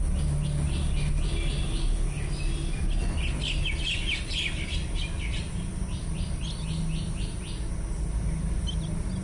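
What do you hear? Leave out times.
Common myna chicks calling.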